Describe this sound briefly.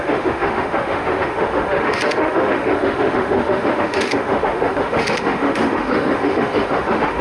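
Narrow-gauge steam locomotive working along the line.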